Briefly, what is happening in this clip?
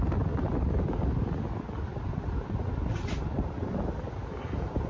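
A Hunter Dominion 44-inch ceiling fan running.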